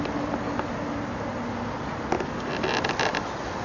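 Small sailboat under way: a steady low rumble with a faint hum that fades out after about a second. Light clicks and creaks come once near the start, again a little past two seconds, and in a short cluster around three seconds in.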